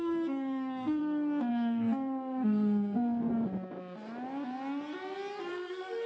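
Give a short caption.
Federal Signal Thunderbolt 1003 rotating mechanical siren sounding a fire signal.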